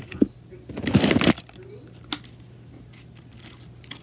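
Hand-drawing handling noise: a couple of light knocks and a half-second scratchy rustle about a second in, like paper and oil pastels being handled, then only faint small sounds.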